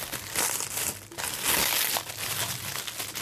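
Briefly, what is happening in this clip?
Plastic cling wrap crinkling and crackling as it is pulled and unwrapped by hand in irregular bursts, now and then stretching and tearing.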